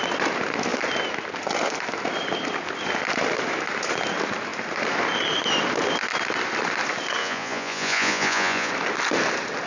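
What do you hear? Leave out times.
Many firecrackers and fireworks going off at once, near and far.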